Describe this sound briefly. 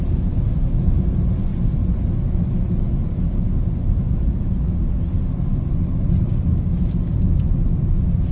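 Steady low rumble of a car travelling at highway speed, heard from inside the cabin: tyre and engine noise, with a few faint ticks now and then.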